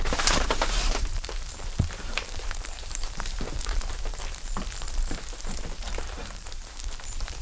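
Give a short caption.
Wooden poles knocking and clattering as they are handled.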